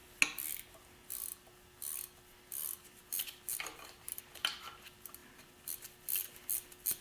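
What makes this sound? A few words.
ratchet wrench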